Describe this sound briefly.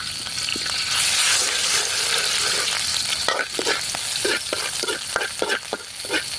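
Garlic and chillies frying in oil in a wok, stirred with a metal spatula that clicks and scrapes against the pan.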